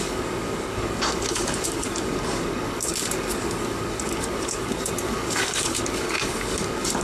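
Short scratchy strokes of a blade and a flat burnishing tool on screentone: the tone sheet being cut along a metal ruler and rubbed down onto a manga page. Under it runs a steady low hum.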